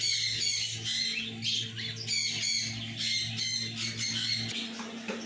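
Budgerigars chattering and squawking, a fast, continuous run of short, high, sweeping calls. A steady low hum runs underneath, part of it dropping out about four and a half seconds in.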